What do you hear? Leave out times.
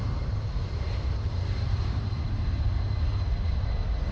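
Boeing C-17 Globemaster III's four turbofan jet engines running as the aircraft moves along the runway: a loud, deep rumble with a steady high whine over it.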